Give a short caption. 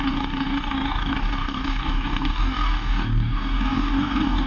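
Enduro dirt bike engine running close to the microphone, its pitch rising and falling with the throttle as the bike rides a rough trail.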